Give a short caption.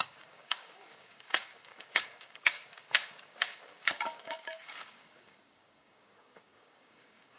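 Coffee dripping from a drip bag into a metal mug.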